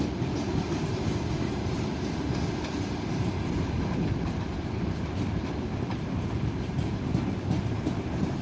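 Freight train wagons rolling along the rails in a steady rumble, with the click of wheels over rail joints.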